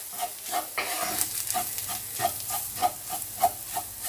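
Onion and spice masala being stirred in a frying pan: rhythmic scrapes of the stirring utensil against the pan, about three a second, over a faint sizzle of frying.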